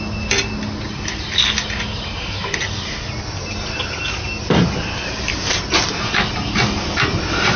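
Light clicks and taps from hands and tools handling a small Briggs and Stratton engine on a workbench, with one sharp knock a little before halfway through.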